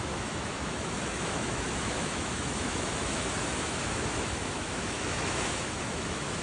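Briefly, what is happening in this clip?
Heavy storm surf breaking and washing in, a steady loud rush of white water, with a few brief surges now and then and some wind on the microphone.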